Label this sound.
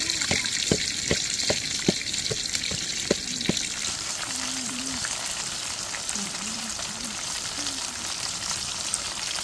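frying pork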